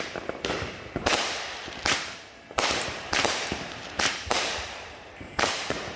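Aerial consumer fireworks shot from a multi-shot launcher in quick succession: about ten sharp bangs, one every half second to a second, each trailing off in a fading hiss.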